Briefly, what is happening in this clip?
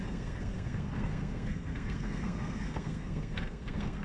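Mountain bike riding down a dirt singletrack: steady wind buffeting the camera microphone over the roar of knobby tyres on dirt, with small clatters from the bike over bumps.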